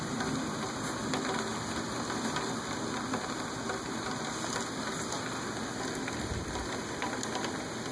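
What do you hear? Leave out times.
Rain falling steadily during a thunderstorm, with low rolls of thunder.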